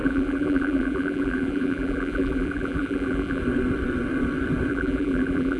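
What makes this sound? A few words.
engine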